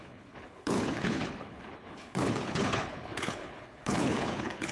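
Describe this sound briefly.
Fireworks going off.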